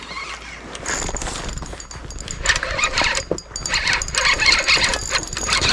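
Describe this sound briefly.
Fishing reel's drag buzzing in bursts as a hooked pike pulls line.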